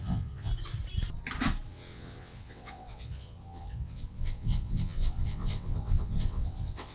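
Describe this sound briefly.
Irregular light metallic clinks and taps with some handling rustle, as metal tools and parts are handled around an engine and gearbox.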